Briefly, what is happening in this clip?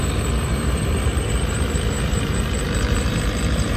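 Komatsu bulldozer's diesel engine running while pushing sand.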